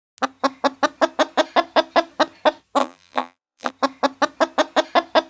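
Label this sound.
chicken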